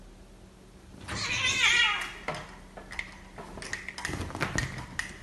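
Two house cats fighting: about half a second in one lets out a loud yowl, falling in pitch, and then come a run of scuffling clicks and knocks as they spar against the couch and window blinds.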